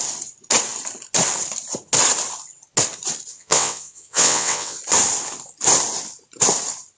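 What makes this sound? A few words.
chopping tool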